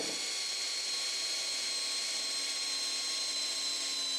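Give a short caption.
Festool C18 brushless cordless drill running steadily under load, driving a long 6 mm bit through a thick oak block: an even motor-and-gearbox whine, broken by a few brief knocks.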